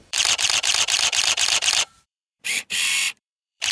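Single-lens reflex camera shutter firing in a rapid burst, about seven clicks a second for nearly two seconds, followed by three separate short shutter sounds.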